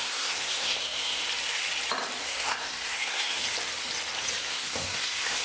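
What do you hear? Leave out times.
Raw chicken pieces sizzling in hot oil with fried onions in a wok, being stirred and turned with a silicone spatula. A few brief knocks and scrapes of the spatula sound against the pan.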